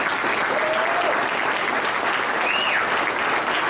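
An audience clapping steadily in a round of applause, with two brief pitched calls from the crowd, one about a second in and a higher, falling one near three seconds.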